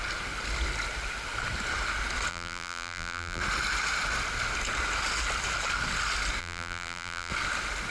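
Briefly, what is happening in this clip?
Wind buffeting the camera microphone over water splashing and rushing along a sea kayak's hull as it is paddled through choppy tide-race water.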